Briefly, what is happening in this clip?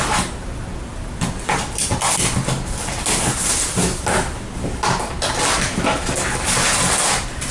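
Hockey card packs being opened by hand: pack wrappers torn and crinkled.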